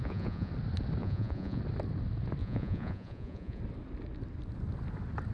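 Wind rushing over an action camera's microphone while snowboarding fast through deep powder, a heavy low rush mixed with the board hissing through the snow and scattered small ticks. It eases off slightly about two and a half seconds in.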